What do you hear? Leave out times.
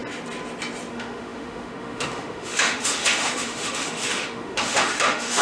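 A pizza cutter and spatula scraping and clinking against a metal sheet pan in short, irregular bursts as tortilla pizza slices are cut and lifted off. A faint steady hum runs underneath.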